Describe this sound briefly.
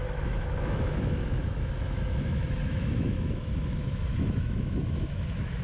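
Off-road 4x4 vehicle engine running steadily over a deep low rumble.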